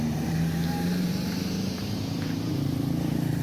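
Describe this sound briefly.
Road traffic: motorcycle and car engines running as they pass, swelling and fading.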